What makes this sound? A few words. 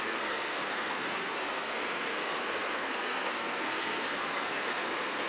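waterfall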